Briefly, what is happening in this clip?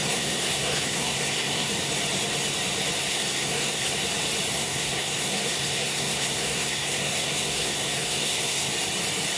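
Log band sawmill running and ripping a wet teak log lengthwise into boards: a loud, steady, rattling whine of the band blade and machinery.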